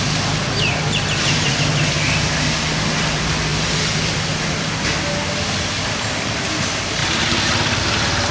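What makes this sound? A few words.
voices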